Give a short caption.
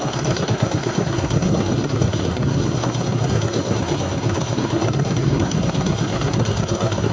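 Small outrigger boat engine running steadily at idle, with a fast, even beat.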